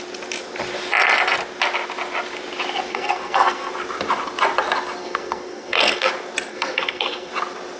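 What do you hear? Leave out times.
Small plastic LEGO pieces clicking and clattering on a wooden tabletop as they are handled and set down.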